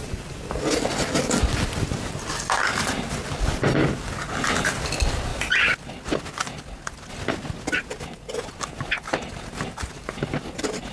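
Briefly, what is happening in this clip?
Knife cleaning bell peppers: irregular crunches and snaps as the blade cuts through the crisp pepper flesh and core, with light clicks of handling on the plate.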